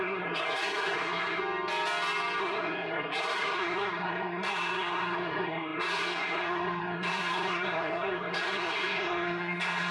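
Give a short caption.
Three large Paccard church bells (E-flat, F and G, cast 1958) swinging together in full peal, ringing for mass.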